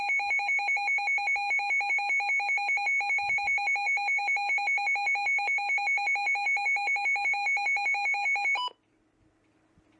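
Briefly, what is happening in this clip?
Midland WR100 NOAA weather radio sounding its alert siren in alert-test mode.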